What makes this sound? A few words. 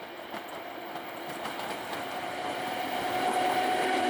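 passenger train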